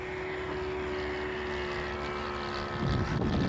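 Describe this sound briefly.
Engine of a radio-controlled scale model airplane running steadily in flight, a constant propeller drone.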